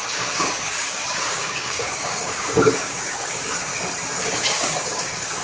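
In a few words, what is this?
shower water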